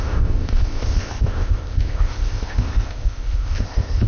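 Wind buffeting the microphone of a camera carried by a skier moving through moguls, under the hiss and scrape of skis on chopped-up snow, with irregular knocks from bumps and pole plants.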